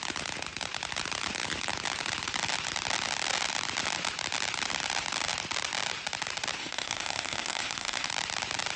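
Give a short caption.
A 1,000-gram firework fountain, Golden City's Raining Money, burning: a steady hissing spray of sparks thick with rapid crackling.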